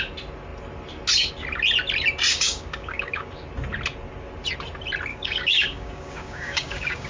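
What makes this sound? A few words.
birds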